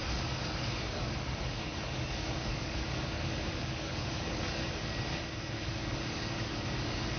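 Ashok Leyland BS4 bus's diesel engine running steadily, with road and cabin noise from the moving bus and no changes in pitch or level.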